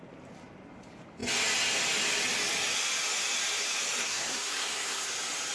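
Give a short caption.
Loud, steady hiss of compressed air blowing off from a train's air system.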